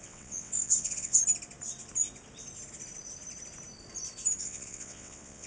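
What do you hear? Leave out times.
A crowd of ruby-throated hummingbirds squabbling at a nectar feeder.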